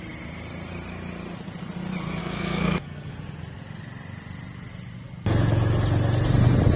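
Motorcycle engines running, growing louder over the first three seconds as the bikes approach. After abrupt cuts the drone is quieter for a couple of seconds, then much louder and steadier near the end, heard close up.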